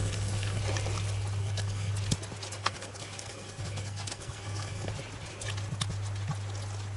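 Spatula stirring thick, melting curd in a nonstick pan, with scattered light taps and scrapes against the pan. Under it runs a low steady hum that weakens a few times and stops near the end.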